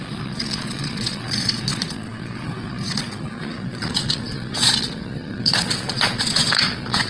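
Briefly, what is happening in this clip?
A paper frosting pouch crinkling as it is squeezed and worked by hand.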